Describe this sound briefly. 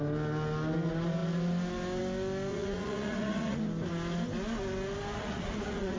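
Drift car's engine heard from inside the cabin, its revs rising and falling repeatedly with the throttle while sliding, over the hiss and squeal of the tyres.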